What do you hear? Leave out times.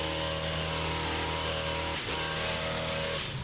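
Gas hedge trimmer's small engine running at high revs while it cuts through an overgrown bush, a steady engine drone with short dips as the throttle is worked.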